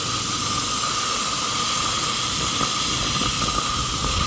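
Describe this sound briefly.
Steady hiss of steam from a gas-fired live-steam model locomotive with its regulator open and a thin steady tone through it. Steam is passing into the cold cylinders and condensing there, before the wheels start to turn.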